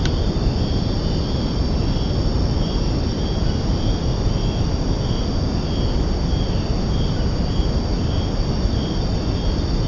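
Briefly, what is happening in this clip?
A chorus of night-calling insects: a steady high-pitched trill.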